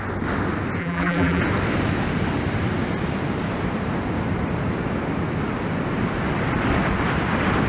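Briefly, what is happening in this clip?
Ocean surf from a typhoon swell breaking and washing in whitewater, with wind buffeting the microphone.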